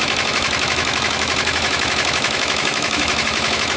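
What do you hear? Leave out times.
JUKI PLK-G2008H computer-controlled pattern sewing machine stitching heavy webbing for a sling, its needle cycling in a fast, even, rapid-fire clatter.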